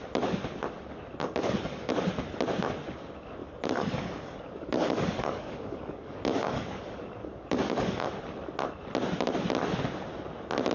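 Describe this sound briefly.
Hallmark Annual Gala 224-shot compound firework cake firing: a long string of sharp shots as its tubes launch and burst, one after another.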